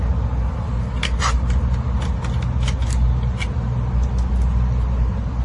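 Burning paper and charcoal lighting in a kettle grill, giving a run of sharp crackles and pops, thickest from about one to three and a half seconds in, over a steady low outdoor rumble.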